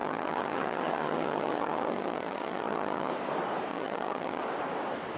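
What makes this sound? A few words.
surf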